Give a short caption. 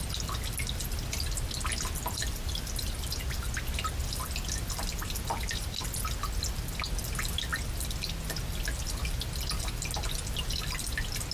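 Old gasoline dripping from a broken valve on an old portable generator into a plastic drain pan of collected fuel: a faint, steady, irregular run of small drips.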